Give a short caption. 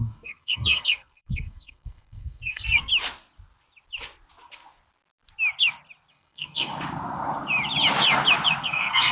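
Hens chirping in quick runs of short falling notes as they peck popcorn from a plastic carrier bag.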